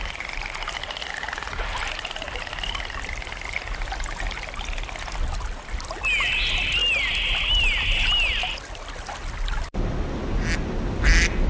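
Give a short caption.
Dolphin chirps and whistles.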